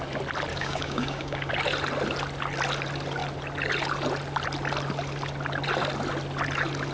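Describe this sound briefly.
Kayak paddle strokes and water splashing and lapping against the kayak's hull, in a continuous stream of small splashes.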